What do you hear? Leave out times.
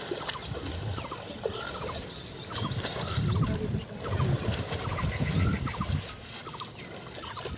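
Water splashing and trickling as water buffaloes wade and are scrubbed by hand in a muddy pond.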